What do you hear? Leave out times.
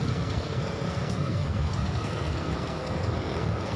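Heavy rain falling steadily, with a low rumble of slow-moving traffic under it.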